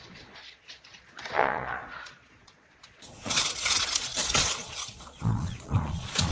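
Tomato plant leaves and stems rustling and brushing as ripe tomatoes are picked from the vines by hand. One short burst comes about one and a half seconds in, then a longer, louder stretch of rustling with a few dull thuds that stops suddenly near the end.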